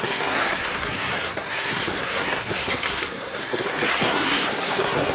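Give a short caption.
Wind rushing over the microphone and skis hissing and scraping over groomed snow during a downhill run, swelling in loudness through the run.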